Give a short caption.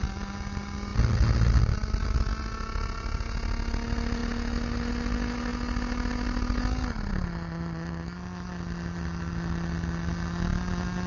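IAME X30 Senior 125cc two-stroke kart engine running at racing speed, heard on board: its pitch climbs slowly along the straights and drops several times as the driver slows for corners. A few short, loud low thumps come through.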